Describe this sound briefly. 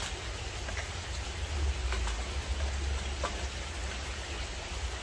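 Small wood fire burning in a titanium twig stove: a steady hiss with a few sharp, scattered crackles and pops as sticks are fed into it.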